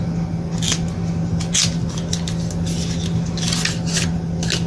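Small cosmetics packaging being opened: a handful of short, crisp scrapes and clicks of paper or plastic, with a longer rustle a little before the end, over a steady low hum.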